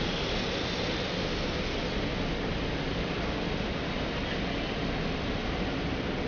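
SEPTA Silverliner IV electric commuter railcars running along the platform at close range: a steady, even rush of wheel and running noise.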